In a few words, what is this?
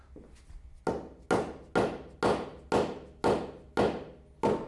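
mallet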